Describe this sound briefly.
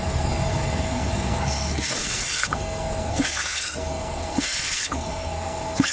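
A machine running steadily.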